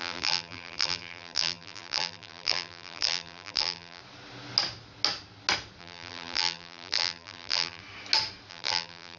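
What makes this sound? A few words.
hammer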